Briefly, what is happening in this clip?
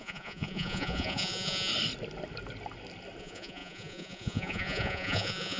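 Scuba diver breathing underwater through a regulator.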